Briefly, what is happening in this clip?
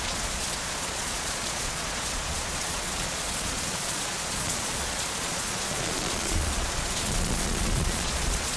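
Steady rain with rolling thunder.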